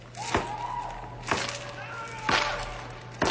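Five sharp hits, evenly spaced about a second apart, each dying away quickly, with faint pitched sounds between them.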